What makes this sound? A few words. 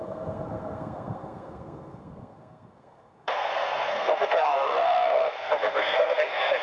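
jet aircraft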